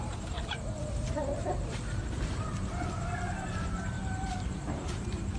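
Chickens giving soft, wavering calls and clucks, with a few short clicks over a steady low rumble.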